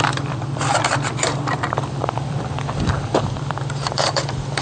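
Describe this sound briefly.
Scattered light clicks and crunches from a metal traffic sign stand being handled on gravel: its aluminium telescoping legs being pulled out and set, with footsteps crunching on the gravel. A faint steady low hum runs underneath.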